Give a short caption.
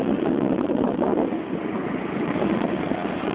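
Wind buffeting a phone microphone while riding, with a motor scooter engine running steadily underneath.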